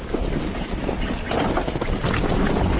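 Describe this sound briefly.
Wind buffeting the microphone over the rattle and clatter of a mountain bike riding rough trail.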